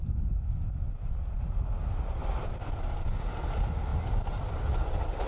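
Amtrak Pacific Surfliner train passing close by, its wheels rumbling and clacking on the rails, louder from about two and a half seconds in. Near the end the F59PHI diesel locomotive pushing at the rear goes by, and its steady engine drone joins the wheel noise.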